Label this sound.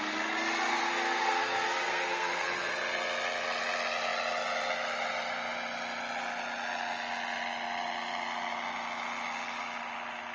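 paramotor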